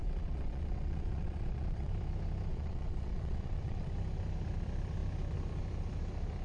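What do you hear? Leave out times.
MAN TGA 26.400's 10.5-litre inline-six diesel idling steadily in neutral, heard from inside the cab.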